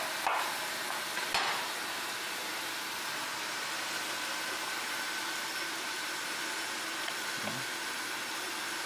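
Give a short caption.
Chef's knife chopping a potato on a wooden cutting board.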